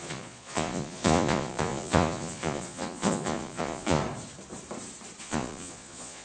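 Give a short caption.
Hands rounding balls of bread dough on a floured stainless-steel worktable.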